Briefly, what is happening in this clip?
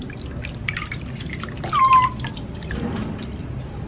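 Bathwater splashing and dripping in a stainless steel basin as hands scoop and pour it over two baby monkeys, in small irregular splashes and drips.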